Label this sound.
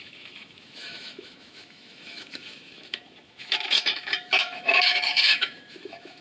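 transmission parts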